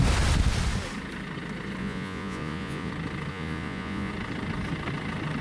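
Loud wind on the microphone and rushing bow wash for about a second. It cuts off abruptly and gives way to a small boat's engine idling steadily.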